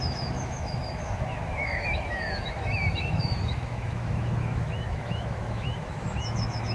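Several songbirds chirping and whistling over a steady low rumble of background noise. One bird repeats a quick run of high notes near the start and again near the end.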